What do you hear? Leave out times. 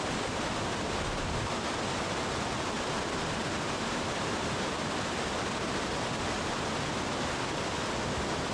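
Mountain stream rushing over rocks, a steady full sound of running water.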